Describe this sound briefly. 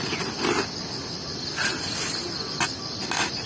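A long-handled shovel cutting and scraping into red earth, about six strokes at uneven intervals.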